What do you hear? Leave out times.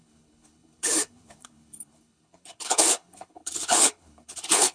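Cordless drill running in about nine short bursts, countersinking holes and driving wood screws into 2x4 and 2x6 lumber.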